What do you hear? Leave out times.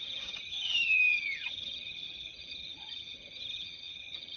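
Crickets trilling steadily in a pulsing high chorus.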